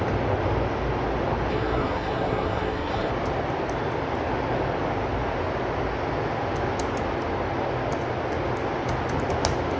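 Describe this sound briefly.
Steady background hiss.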